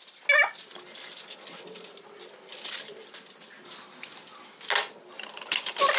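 Aluminium foil crinkling and rustling in short bursts near the end as hands fold it around a marinated fish, after a sharp rustle about five seconds in. A brief chirp-like call sounds about half a second in; otherwise the room is quiet.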